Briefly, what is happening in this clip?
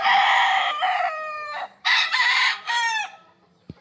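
Gamecock roosters crowing.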